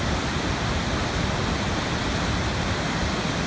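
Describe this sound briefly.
Large waterfall.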